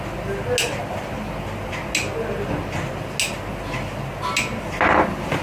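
Three-pin rocker switch clicking as it is rocked from side to side: four short sharp clicks about a second and a half apart. A louder knock comes about four and a half seconds in.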